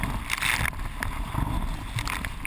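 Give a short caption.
Wind and water rushing past a GoPro mounted on a windsurf rig as the board skims fast over choppy water and throws up spray.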